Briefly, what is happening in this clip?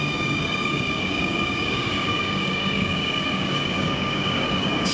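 NS Sprinter electric multiple unit pulling away from a platform.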